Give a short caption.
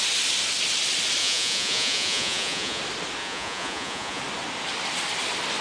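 Choppy sea waves breaking and washing against the shore.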